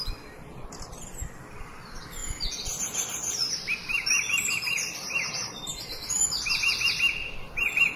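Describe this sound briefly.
Songbirds singing in turn, in phrases of quickly repeated high notes and trills, over a steady background hiss.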